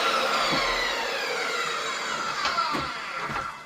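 Makita circular saw with a 190 mm Freud multi-material blade spinning down after cutting mild steel: a falling whine that fades out over about four seconds, the motor and blade coasting with the trigger released. A few light knocks come near the end.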